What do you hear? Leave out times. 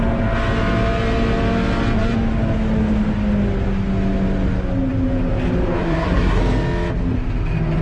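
Spec Miata's Mazda four-cylinder engine under race load, its note climbing through the revs and falling back at gear changes and braking.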